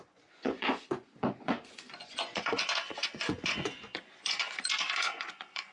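Socket wrench on a long extension bar working a bolt inside a snowblower's drive housing: irregular metal clicks and clinks, with denser runs of clicking about halfway through and again about two thirds of the way in.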